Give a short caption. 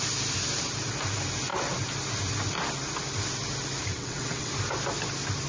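Scattered clicks and light knocks of cables, plugs and a power adapter being handled and plugged in, over a steady background hum and hiss.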